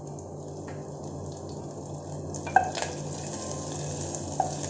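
Chopped green chillies and cumin seeds sizzling in hot ghee in an enamel pot, with a plastic spatula stirring them. A sharp knock of the spatula against the pot about two and a half seconds in, and the sizzle grows a little louder.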